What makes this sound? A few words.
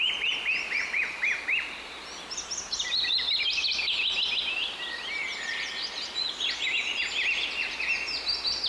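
bird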